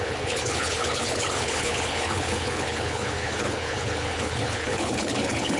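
Milk pouring in a stream from a carton into a stainless steel pot, splashing into the liquid already in it. The pouring starts about half a second in and is loudest near the end.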